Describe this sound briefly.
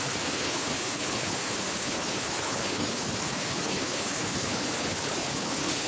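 Techne Twin 400 extrusion blow moulding machine running in production.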